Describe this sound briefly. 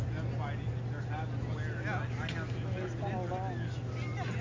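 Background chatter of spectators' voices over a steady low hum, with scattered sharp knocks from rattan weapons striking shields and armour in heavy armoured combat.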